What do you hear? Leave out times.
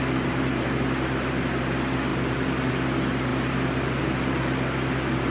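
A steady mechanical hum with an even hiss, as from a running fan, unchanging throughout.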